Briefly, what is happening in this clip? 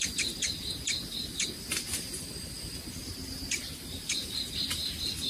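Nestling bird begging at the nest.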